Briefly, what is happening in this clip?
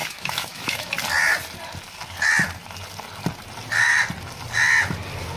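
A wooden dal churner twirled in a clay pot of thick lentils, knocking against the pot and sloshing through the dal.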